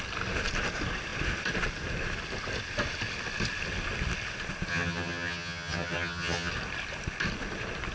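Kayak paddling on a river: the paddle strikes and splashes at intervals of about a second, over a low rumble of wind on the microphone.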